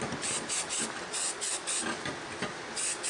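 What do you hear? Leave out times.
A run of quick sharp taps and scrapes on the metal pump base.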